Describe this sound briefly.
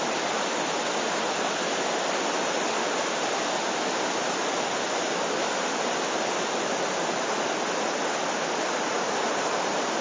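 Waterfall running high, brown whitewater pouring and churning over rocks in a steady, unbroken rush.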